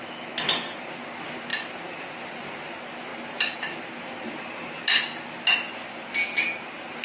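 A metal spatula clinks against a serving dish and plate as rolls are lifted out and served. There are several short, sharp clinks scattered through, the loudest about five seconds in.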